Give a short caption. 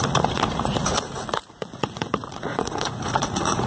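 Scattered light clicks and rustling of hands handling things on a workbench.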